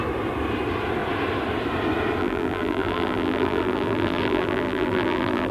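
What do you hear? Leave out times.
Jet airliner flying overhead on its landing approach: steady engine and rushing-air noise with a faint high whine on top.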